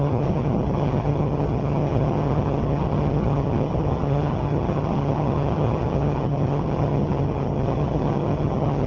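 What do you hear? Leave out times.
Car driven at speed on a track: a steady, loud rush of wind and road noise.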